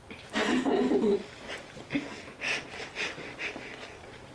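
A child's short voiced sound about half a second in, followed by several short breathy puffs and sniffs.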